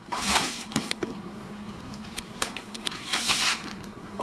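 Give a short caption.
Tabletop handling noises: a string of short rustles and clatters as paper worksheets and a clear plastic tub of small counters are moved about, over a faint steady hum.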